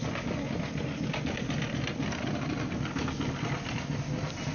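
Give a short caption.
Double stroller's wheels rolling over the floor: a steady low rumble with light clicks.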